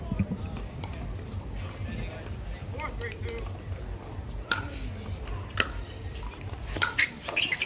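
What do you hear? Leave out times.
Pickleball paddles hitting a hard plastic ball during a rally.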